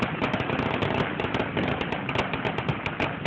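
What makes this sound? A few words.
fireworks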